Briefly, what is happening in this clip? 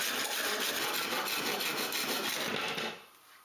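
Hand saw cutting through laminated particle board with fast back-and-forth strokes, finishing a circular hole.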